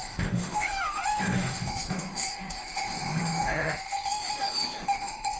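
Bells on a moving flock of sheep, clanking and ringing continuously as the animals walk out of their pen.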